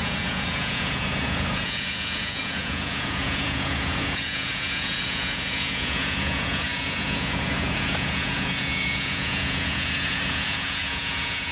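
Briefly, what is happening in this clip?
Loaded covered hopper cars of a CSX freight train rolling past: a steady rumble and hiss of steel wheels on the rail.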